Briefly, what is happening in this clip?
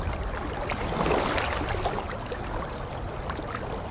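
River water flowing and lapping, many small splashes coming and going in irregular swells.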